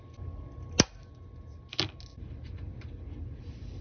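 Flush cutters snipping soldered component leads on a circuit board: two sharp snips about a second apart.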